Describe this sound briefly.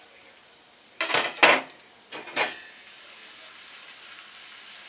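Chopped garlic sizzling steadily in oil in a frying pan, the aglio olio base.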